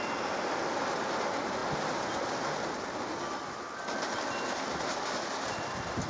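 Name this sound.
rain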